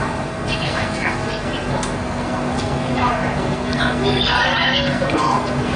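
Indistinct voices over a steady low hum that carries a constant tone, with the voices louder between about three and a half and five seconds in.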